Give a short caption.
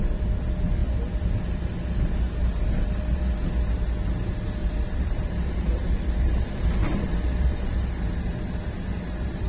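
Airliner cabin noise while taxiing after landing: a steady hum of engines and cabin air with a low rumble from the wheels that eases off gradually.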